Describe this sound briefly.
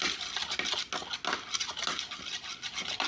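Spoon stirring a runny slime mixture of activator, baby oil and lotion in a bowl.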